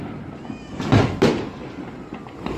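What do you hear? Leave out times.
Aerial firework shells bursting in a steady succession.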